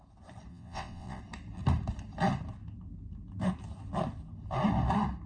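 The expansion zipper on a hard-shell suitcase being pulled along in a series of short, rasping tugs, with the shell being handled; the longest pull comes near the end.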